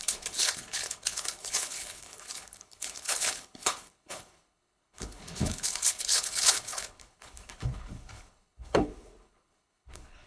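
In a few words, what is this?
card pack wrapper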